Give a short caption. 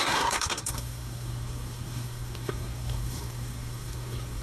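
Wooden chopsticks clicking and clinking against a soup bowl in scattered, separate taps.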